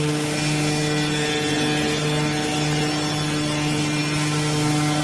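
Vacuum suction blower of an AOKE flatbed cutting plotter running steadily, holding the sheet down on the felt cutting bed: a constant hum with a hiss over it.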